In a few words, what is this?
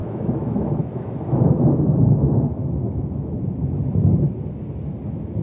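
thunder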